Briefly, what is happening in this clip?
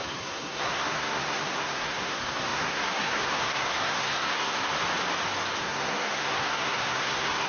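Steady rain falling on bare ground.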